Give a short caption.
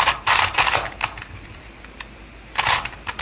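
Crazy 3x3 Plus Mars puzzle cube being turned by hand: quick runs of plastic clicking and clacking as its layers turn, broken by short pauses.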